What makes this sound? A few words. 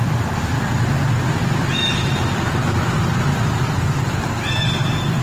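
monkey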